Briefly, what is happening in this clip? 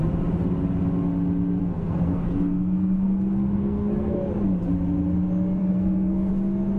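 Nissan Diesel KL-UA272KAM compressed-natural-gas city bus engine pulling away.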